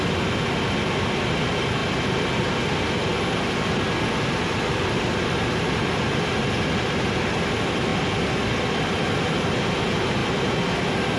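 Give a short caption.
Helicopter in flight heard from inside the cabin: the engine and rotor make a loud, even drone, with a steady high whine over it.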